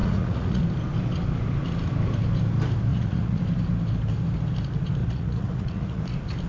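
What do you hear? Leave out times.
Street traffic.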